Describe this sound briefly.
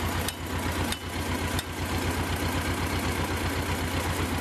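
An engine idling steadily close by: a low, even drone with a fast, regular pulse.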